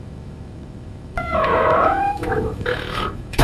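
A door creaks as it swings, then shuts with a loud thunk just before the end.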